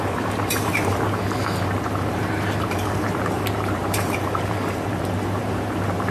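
Thin chicken curry bubbling at a steady boil in a pan on a gas stove, with a low steady hum underneath. A metal spatula stirring in the pan clinks sharply against it several times.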